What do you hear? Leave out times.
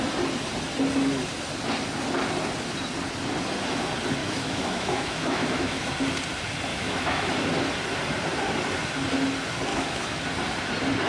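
Austerity 0-6-0 saddle tank steam locomotive working a passenger train as it approaches, the sound of the engine and rolling coaches growing steadily louder.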